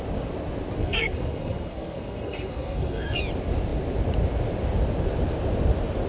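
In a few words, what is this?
bird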